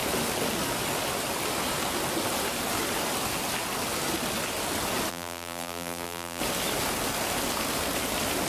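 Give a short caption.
Steady rushing water, an even unbroken hiss.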